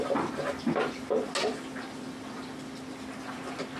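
Wooden spoon scraping and knocking mashed potatoes out of a pot into a glass bowl: a few short scrapes and knocks in the first second and a half. After that only a low steady hum is left.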